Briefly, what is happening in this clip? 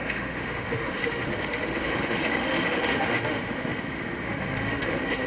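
Heavy diesel construction machinery running.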